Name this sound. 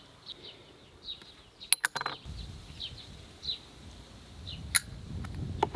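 bird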